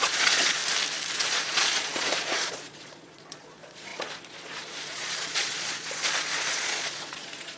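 Plastic bubble wrap crinkling and crackling as a wrapped bundle is lifted out of a cardboard box and handled. The sound eases off about two and a half seconds in, then the crinkling builds up again.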